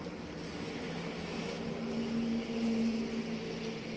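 A steady low engine-like hum that grows louder about two seconds in, over a faint hiss from a chain of burning matchsticks.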